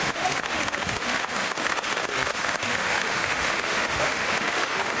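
Spectators applauding: many hands clapping at once, with scattered voices among them.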